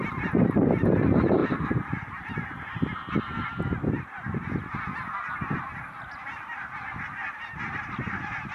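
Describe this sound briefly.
A large flock of greylag geese honking and calling, a dense unbroken chorus of many overlapping calls, with a low rumble coming and going beneath it.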